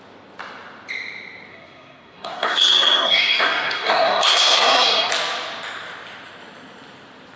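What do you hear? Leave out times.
Table tennis ball pinging off rackets and the table in a short rally.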